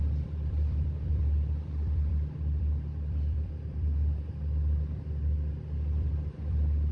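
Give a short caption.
Boat engine running steadily, heard from on board the moving boat.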